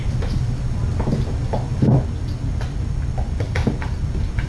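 Kittens scampering and wrestling on a hard floor: light, scattered patters and taps over a low steady hum, with one louder thump about two seconds in.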